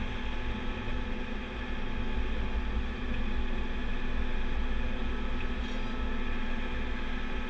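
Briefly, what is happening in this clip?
Engine and hydraulics of a Mastenbroek 35/20 tracked V-plow drainage machine running steadily under load while pulling the plow, with a steady hum and mechanical rattling.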